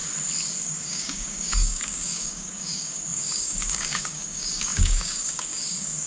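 Night insects: a steady high trill with a softer chirp pulsing about twice a second. Two low dull thumps come about one and a half and four and a half seconds in, with a few faint clicks.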